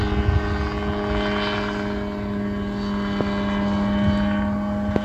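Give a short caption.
Mosquito ultralight helicopter in flight, its engine running at a steady pitch.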